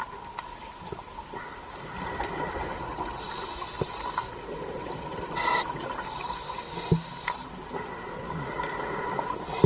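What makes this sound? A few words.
underwater water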